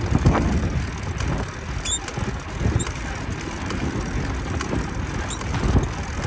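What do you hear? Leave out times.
Wind and road rumble on the microphone of a handlebar-mounted camera on a moving bicycle, a steady low rush from the air and the tyres on cracked pavement.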